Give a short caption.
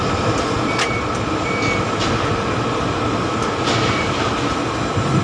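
Steady rumbling, rattling mechanical noise inside a tower crane cab while the crane is worked from the joystick controls, with a few faint short beeps.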